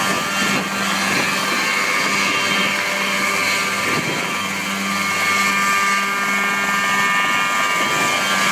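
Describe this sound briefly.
Mosquito ultralight helicopter hovering close by, its two-stroke engine and rotor running steadily at flight power.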